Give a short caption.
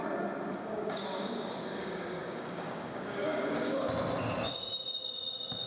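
Futsal ball being kicked and bouncing on a wooden sports-hall floor, the thuds echoing in the large hall, with players shouting over the play.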